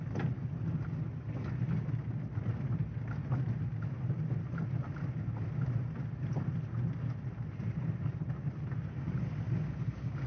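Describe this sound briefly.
Car driving along a rough road, heard from inside the cabin: a steady low rumble of engine and tyres, with a few sharp clicks and knocks.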